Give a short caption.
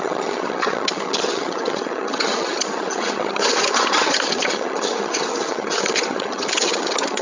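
Eating sounds: a plastic fork scraping and clicking against an aluminium foil takeaway container, with close-up chewing.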